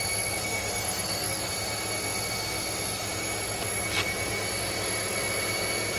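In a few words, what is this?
machine hum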